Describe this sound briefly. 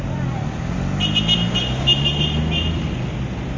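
Tractor engines running loudly as a convoy of tractors drives past, with short horn toots along the way.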